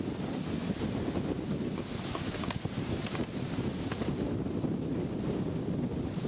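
Wind buffeting the camera microphone, a steady low rumble. A few faint sharp clicks come through it, a cluster around the middle and one near the end.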